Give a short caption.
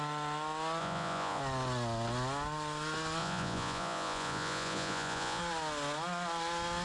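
Two-stroke chainsaw cutting into a tree.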